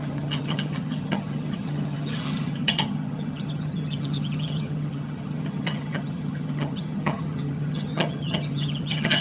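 Light metallic clicks and clinks as a nut is threaded by hand onto a bolt through the steel spoon plates of a plug aerator, over a steady low hum. Birds chirp near the end.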